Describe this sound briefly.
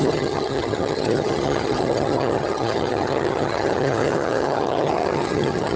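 Steady rush of wind and tyre noise from an e-bike riding along a road. It swells louder a few times as traffic passes.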